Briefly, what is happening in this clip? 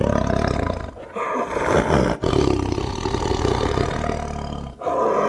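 Tiger roaring and growling.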